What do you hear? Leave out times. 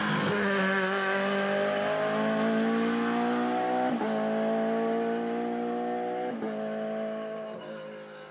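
Hillclimb competition car engines at full throttle, the pitch rising and falling again and again as the drivers change gear and lift for corners.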